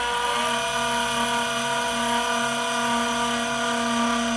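Celestron CGX mount's declination drive motor and gearing slewing steadily, a constant whine with a squeak. The squeak comes only when the axis is driven in this one direction, and the owner cannot tell which adjustment screws would cure it.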